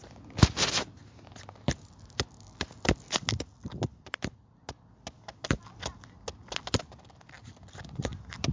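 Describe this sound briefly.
Handling noise on a phone's microphone: irregular clicks, knocks and rubbing as the phone is gripped and carried along while walking.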